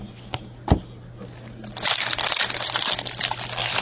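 A few light clicks of trading cards being handled, then from about two seconds in the crinkling and tearing of a foil card-pack wrapper being ripped open.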